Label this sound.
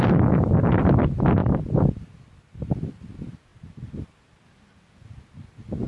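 wind noise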